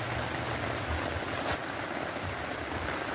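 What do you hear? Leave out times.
Steady rain falling, an even hiss of drops on wet ground.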